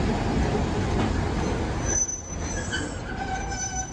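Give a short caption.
Kumamoto City Tram 8500-series streetcar, an older-style car with nose-suspended traction motors, running in on street track.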